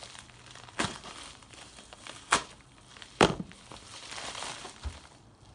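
Plastic mailer bag crinkling and rustling as it is handled and torn open, with three sharp crackles of the bag, the last two loudest.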